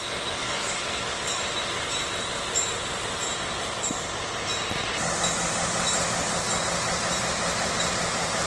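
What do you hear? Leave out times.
Class 202 (ex-DR V 100) diesel-hydraulic locomotive running at a standstill, a steady, dense engine sound.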